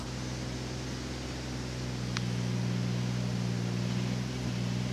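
A steady low engine hum that grows a little louder about two seconds in, with a single light click partway through.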